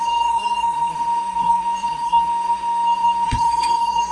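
Steady, pure test tone from an audio oscillator modulating the CB transmitter while its deviation is set, holding one pitch and cutting off suddenly at the end. Two short clicks sound about three and a half seconds in.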